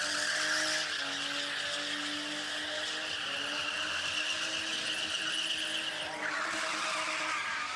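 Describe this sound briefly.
A BMW spinning doughnuts on concrete. Its engine is held at high revs, dipping briefly now and then, over a steady squeal of the spinning rear tyres.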